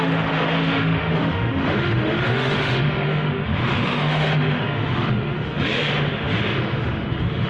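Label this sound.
monster truck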